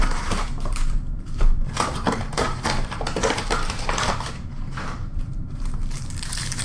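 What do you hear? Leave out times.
Plastic hockey card pack wrappers being torn open and crinkled by hand.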